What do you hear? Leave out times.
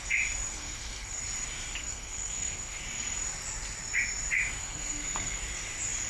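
Insects trilling steadily at a high pitch.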